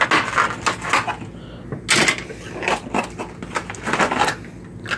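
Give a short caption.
Hard plastic board-game pieces clicking and knocking as they are lifted out of a cardboard box, with some rustling and crinkling of wrapping, in scattered irregular clicks.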